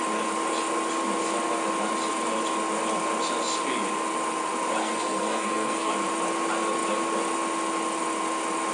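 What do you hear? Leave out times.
Steady hum and hiss holding a few constant tones, even in level.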